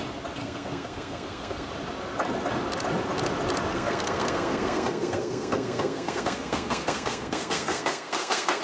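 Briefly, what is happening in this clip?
Chichibu Railway freight train of the Deki 507 electric locomotive and twenty Woki limestone hopper wagons passing close by. A heavy low rumble comes first.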